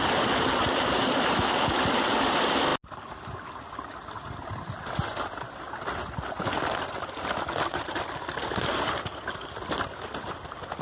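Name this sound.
stream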